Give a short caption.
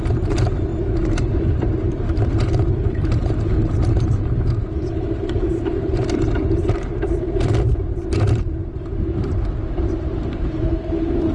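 Bicycle rolling along a concrete road, heard from a camera mounted on the bike: a steady rumble of wind and tyre noise with frequent clicks and rattles.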